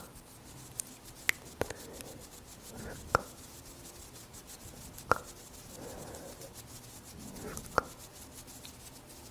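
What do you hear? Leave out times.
Close-miked ASMR hand movements: soft rubbing and rustling broken by irregular sharp little clicks, a dozen or so spread unevenly through the stretch.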